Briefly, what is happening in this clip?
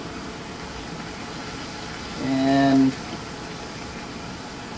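Stir-fry being tossed and stirred in a hot cast-iron wok with a slotted spatula: scattered scrapes and clicks over a steady low sizzle. The sizzle is damped because the soy sauce and ketchup just added have cooled the pan.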